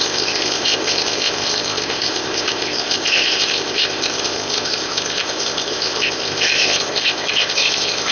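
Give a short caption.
Kitchen tap running in a thin stream over young ginger roots as hands rub and rinse them, water splashing and trickling into the bowls in the sink.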